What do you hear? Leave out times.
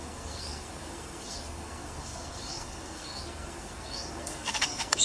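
Red-vented bulbul fledgling calling with short, high chirps.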